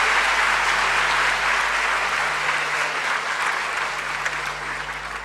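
Audience applauding steadily, slowly dying away toward the end.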